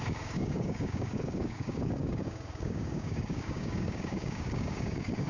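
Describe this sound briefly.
Motorbike engine running steadily as the bike rides along, heard from on board.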